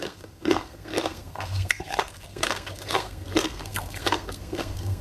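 Close crunchy chewing of raw vegetables and green papaya salad, about three sharp crunches a second.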